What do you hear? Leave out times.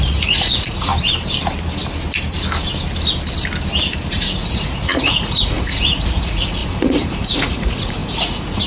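Songbirds chirping faintly: a steady string of short, falling chirps, with a few soft clicks.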